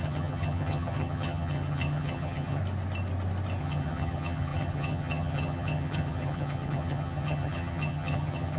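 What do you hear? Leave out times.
Rice combine harvester running steadily with its unloading auger turning, pouring paddy grain into a lorry: a constant low drone with faint scattered ticking.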